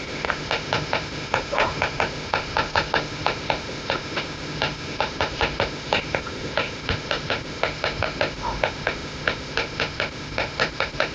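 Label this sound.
touchscreen tapping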